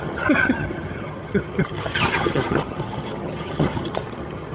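Scattered knocks and clicks of gear being handled on a vehicle's slide-out tray as a waterproof bag is lifted and set down, the sharpest knock near the end.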